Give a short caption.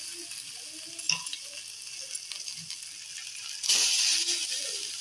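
Besan-battered potato slices shallow-frying in oil on a flat pan.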